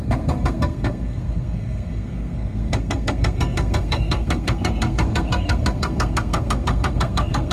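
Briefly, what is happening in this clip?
Hydraulic breaker on a Hidromek 220 excavator hammering stone.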